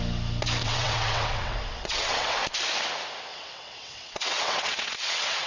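Consumer 1.4G fireworks going off: a handful of sharp bangs, each followed by a hissing crackle. The loudest bang comes about four seconds in.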